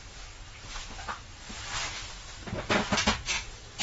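Rustling and a few soft knocks and clicks as a person sits down at a table, the knocks bunched near the end, over a faint steady hiss.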